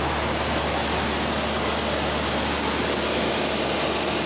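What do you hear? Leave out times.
Cessna 152 cabin noise in flight.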